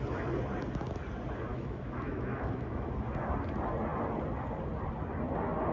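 Business jet passing overhead: the steady noise of its jet engines.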